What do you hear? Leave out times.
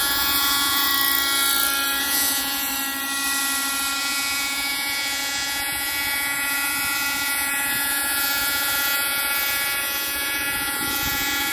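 Fuel-burning radio-controlled model helicopter hovering: its engine and rotors give a steady whine with many overtones, holding a nearly constant pitch.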